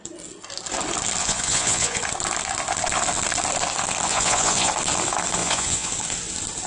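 Dried sago (sabudana) papad deep-frying in hot oil: a dense crackling sizzle full of sharp pops that starts about half a second in as the papad goes into the oil, loudest in the middle and easing off toward the end as it puffs up.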